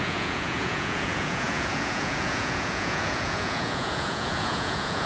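Mountain river's whitewater pouring over boulders below a waterfall: a steady, loud rush of water.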